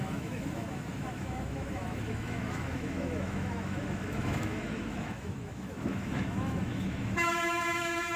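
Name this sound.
bus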